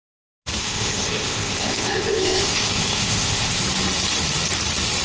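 Chopped onions and garlic frying in gingelly (sesame) oil in a steel pan, a steady sizzle with small crackles. It starts abruptly a moment in.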